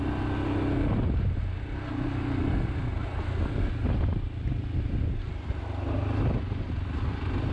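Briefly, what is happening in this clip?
Motorcycle engine heard from on board while riding at low speed, its pitch rising and falling with the throttle, with road and wind noise underneath.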